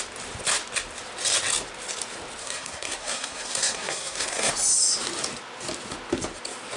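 A cardboard shipping box being torn open by hand along its pull-tab tear strip, then its flaps pulled apart: irregular ripping, rubbing and scraping of cardboard and packing.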